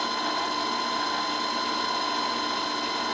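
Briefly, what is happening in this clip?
Three-phase vertical milling machine running steadily on a static phase converter, its spindle and drill chuck turning with a steady whine made of several held tones.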